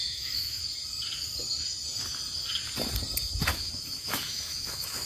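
Night-time insect chorus of the Amazon rainforest: a steady, high-pitched chirring, with scattered light clicks and rustles.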